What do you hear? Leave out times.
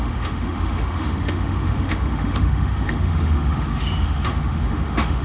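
Scattered metallic clicks and knocks of hand tools and parts as a petrol chainsaw is dismantled.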